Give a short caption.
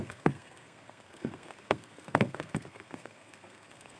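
Drops tapping on a surface at uneven intervals, sometimes two or three in quick succession, over a faint steady hiss.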